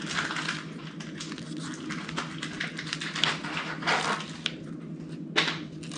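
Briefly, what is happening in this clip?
Kitchen scissors snipping crispy fried breadsticks (youtiao).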